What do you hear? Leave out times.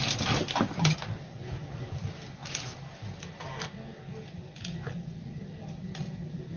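Small objects and packaging being handled by hand.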